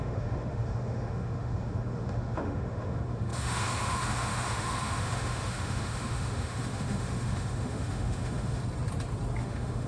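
Shellfish sizzling on a hot grill: a steady hiss that starts suddenly about three and a half seconds in and keeps on, over a low steady hum, with a sharp click near the end.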